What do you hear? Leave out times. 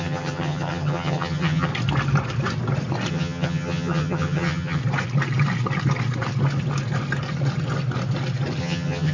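Whirlpool direct-drive top-load washing machine agitating on its slow, gentle low-agitation speed: a steady motor hum with water churning in the tub.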